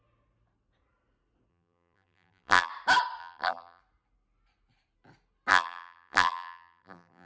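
Shih Tzu barking: three quick barks about two and a half seconds in, then after a short gap a faint bark, two loud barks and two weaker ones.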